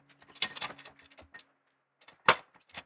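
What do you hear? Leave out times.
Metal clinks, rattles and knocks from a jack and its long lever handle being worked.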